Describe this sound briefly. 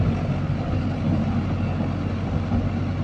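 Mahindra Arjun 555 DI tractor's four-cylinder diesel engine running steadily under load as it pulls a rotary tiller through wet paddy mud.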